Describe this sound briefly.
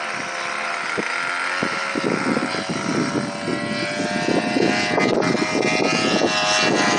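Saito FA-80 four-stroke glow engine of a radio-control model warbird in flight, running steadily.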